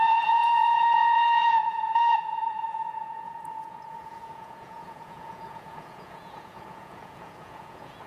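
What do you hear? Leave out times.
Steam locomotive whistle.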